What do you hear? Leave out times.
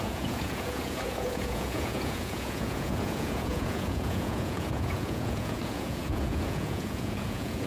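A truckload of hard iron ore pouring off a tipped dump body into a gyratory crusher's feed hopper: a dense, continuous rush of rock and earth sliding.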